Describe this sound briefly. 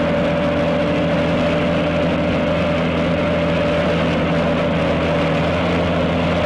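A heavy six-wheel tanker truck's engine running hard at steady revs as it fords a fast river, over the noise of rushing water.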